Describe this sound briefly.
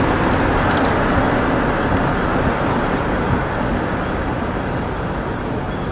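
Steady road and engine noise of a moving car, heard from inside the cabin and slowly getting quieter.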